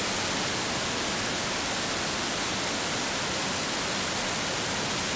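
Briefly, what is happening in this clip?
Waterfall in a rocky gorge running with heavy flow after rain, a steady, even rush of falling water.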